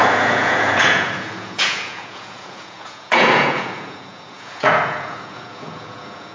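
Automatic glue binding machine running with a steady hum, which dies away about a second in. Then come three sharp clunks, about a second and a half apart and the middle one loudest, as a paper block is loaded into the machine's clamp.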